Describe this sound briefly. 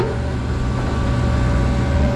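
Mini excavator engine running at a steady hum while concrete chunks are dropped into a steel dump truck bed.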